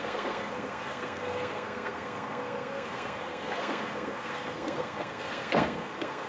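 Steady outdoor wind noise under a storm sky, with a faint on-and-off hum, and one sharp, loud knock near the end.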